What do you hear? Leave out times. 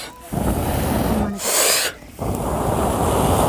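A man blowing hard on a wood fire under a cooking pot to fan the flames.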